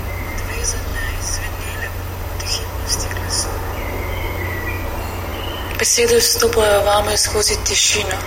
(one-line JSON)
{"title": "desk, mladinska, maribor - spoken words, stream, radio aporee", "date": "2014-07-02 10:19:00", "description": "reading last words of this long text, listening ending moment, just before sending ...", "latitude": "46.56", "longitude": "15.65", "altitude": "285", "timezone": "Europe/Ljubljana"}